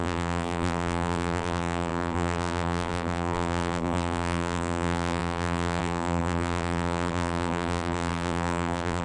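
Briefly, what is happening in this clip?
Steady, loud rushing running noise of a moving train, recorded from on board, with no breaks or distinct events.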